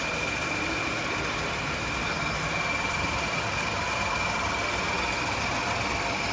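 Shrink sleeve labeling machine running steadily, its motors and feed rollers making an even mechanical noise with a steady high-pitched whine.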